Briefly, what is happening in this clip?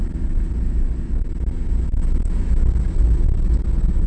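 Car driving at low, steady speed, heard from inside the cabin: a heavy, continuous low rumble of engine and tyres on a rough road.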